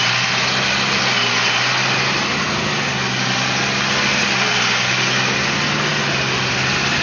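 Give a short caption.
Rába H14 military truck's diesel engine running at a steady idle.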